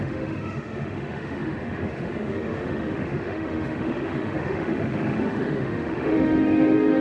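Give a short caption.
Freight train cars rolling past at speed: a steady rumble and clatter of wheels on the rails.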